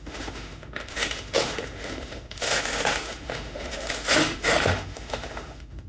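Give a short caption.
Brown kraft packing paper rustling and crumpling in irregular bursts as it is pulled open from around a potted plant.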